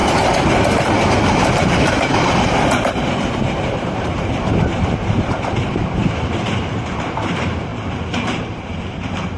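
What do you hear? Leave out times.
Diesel-hauled express passenger train passing at speed close by. A steady low engine drone as the locomotive goes by gives way to a loud, dense rattle and clatter of the coaches' wheels on the rails.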